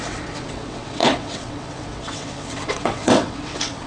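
A mobile phone being handled and set down on a table: a light hard tap about a second in, then a couple of small clicks and a sharper clack a little past three seconds.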